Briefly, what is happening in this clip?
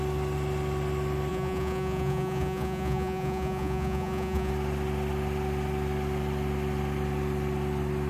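Self-propelled orchard air-blast mist sprayer running steadily, its engine and spray blower holding one constant, unchanging pitch while it sends out a cloud of spray mist.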